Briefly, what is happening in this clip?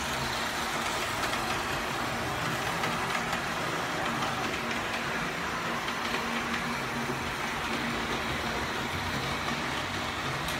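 H0-scale model train running on the layout's track.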